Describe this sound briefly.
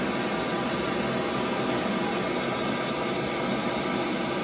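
Steady full-range test noise played through a Huper LA210P line array speaker (2x10-inch mid-lows, horn-loaded high driver) for an acoustic frequency-response measurement.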